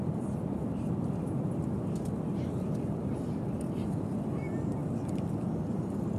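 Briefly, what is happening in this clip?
Steady airliner cabin noise in flight: engine and airflow noise, deep and even, at a constant level.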